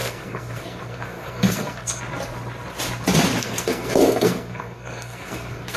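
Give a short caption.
Kitchen handling sounds while meatloaf is mixed by hand in a bowl: scattered knocks, rustles and the clatter of containers on the counter.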